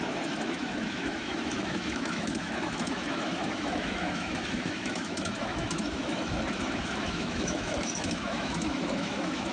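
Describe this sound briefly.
Coal-fired 3½-inch gauge live-steam model locomotive running on a raised track: a steady running noise of engine and wheels, with frequent sharp clicks.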